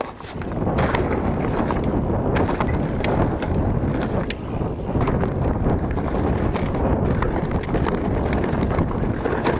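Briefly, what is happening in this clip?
Giant Trance 1.5 27.5" full-suspension mountain bike riding fast down dirt singletrack: rushing wind on the microphone mixed with tyre noise and the rattle and knocks of the bike over roots and bumps.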